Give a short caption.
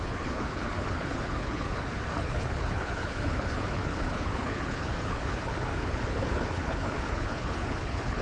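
Steady rush of fast-flowing river water below a dam, an unbroken even noise.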